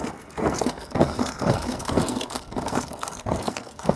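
Loaded Milwaukee Packout rolling tool box stack bumped down wooden stairs: its wheels knock from step to step and the plastic boxes rattle, a quick run of irregular knocks.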